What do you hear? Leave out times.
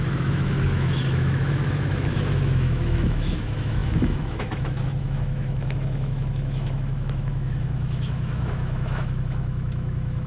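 Toyota Land Cruiser Troop Carrier driving on a rough dirt track.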